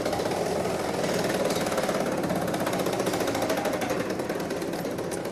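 Game-show prize wheel spinning, its metal pins clicking rapidly past the flexible pointer. The clicks come slightly further apart near the end as the wheel slows.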